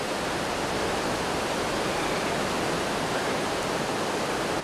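Whitewater river rapids rushing over rocks: a loud, steady rush of water that drops off suddenly just before the end.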